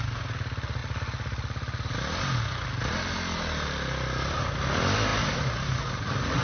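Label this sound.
motorcycle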